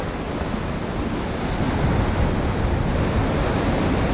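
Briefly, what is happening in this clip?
Ocean surf washing against the shore, with wind rumbling on the microphone.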